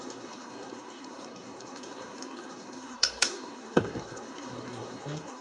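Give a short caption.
Keema simmering in a pot with a steady hiss, over a steady hum.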